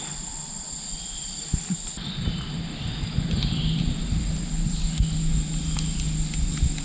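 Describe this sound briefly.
Insects buzzing steadily at a high pitch.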